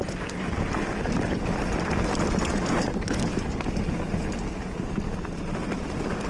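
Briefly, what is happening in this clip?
Boardman mountain bike being ridden over a rough off-road track: steady tyre noise with many small knocks and rattles from the bumps, and wind on the microphone.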